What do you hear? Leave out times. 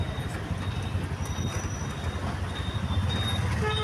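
Auto-rickshaw engine running steadily in moving city traffic, heard from inside the open cab.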